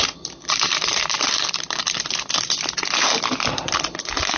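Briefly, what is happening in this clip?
Foil wrapper of a Pokémon booster pack crinkling and tearing as it is ripped open and handled.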